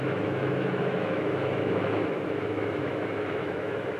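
Diesel-electric locomotive engine running steadily, a continuous low drone with a few held tones.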